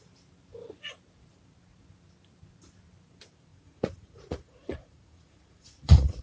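A female cat in heat giving a few short meows, with some sharp clicks and a loud thump about five and a half seconds in.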